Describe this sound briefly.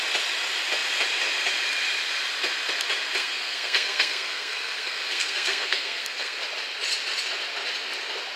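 Two-car KiHa 47 diesel railcar set running past over rail joints and points, its wheels clacking in a steady run of sharp clicks over the noise of the moving train.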